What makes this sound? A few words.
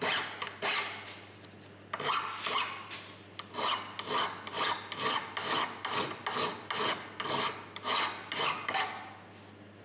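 file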